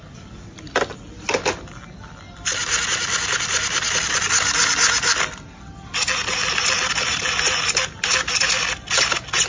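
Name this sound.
starter box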